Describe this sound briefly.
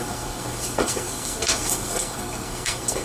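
Scattered light clicks and taps of a plastic dental model and tooth die being handled and seated.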